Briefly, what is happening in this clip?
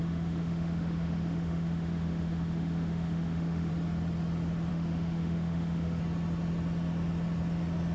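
Light aircraft's piston engine and propeller running at a steady cruise, a loud, even drone heard from inside the cabin.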